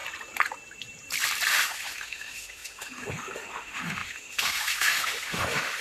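Water splashing and trickling in a shallow stream. It comes in a short burst about a second in and picks up again for good about four and a half seconds in.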